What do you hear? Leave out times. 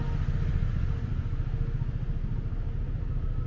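Street noise dominated by a motor vehicle running close by.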